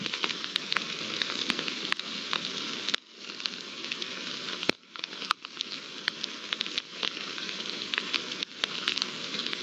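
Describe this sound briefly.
Steady rain falling: a dense hiss of drops with many small ticks of drops landing close by. It dips briefly a few times.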